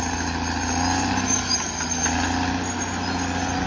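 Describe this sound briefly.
Caterpillar D6R XL bulldozer's diesel engine running under load.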